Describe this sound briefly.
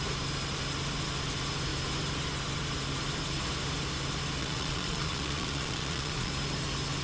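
Helicopter in flight: a steady, loud engine-and-rotor drone with a strong low hum and a faint high whine above it.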